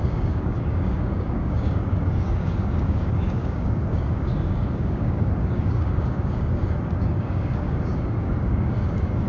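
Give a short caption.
Steady low rumble of a high-speed train running at speed, heard inside the passenger carriage.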